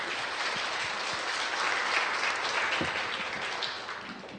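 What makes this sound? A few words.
applause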